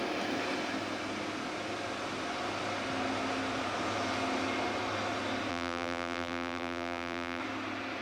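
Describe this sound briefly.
Plasser & Theurer track tamping machine running along the rails and moving away, its steady diesel engine drone slowly fading.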